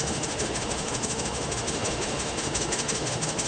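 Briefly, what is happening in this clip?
Dried oregano shaken from a spice jar over a pan of sauce.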